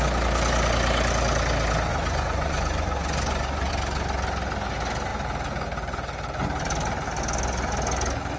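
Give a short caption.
Diesel engines of a JCB 3DX backhoe loader and a Mahindra 295 DI Turbo tractor running steadily.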